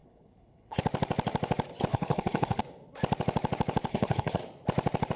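An airsoft electric rifle firing on full auto, starting about half a second in, in long bursts of roughly fifteen rapid clacks a second with short pauses between them.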